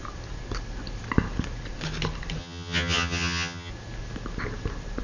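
Light clicks and short scrapes of a metal spoon scooping gelatin out of a small plastic snack cup, with quiet eating sounds.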